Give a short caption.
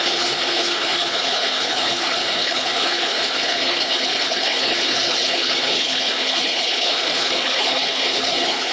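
CNC router spindle running steadily with a whine, its carving bit milling a relief pattern into a wooden panel.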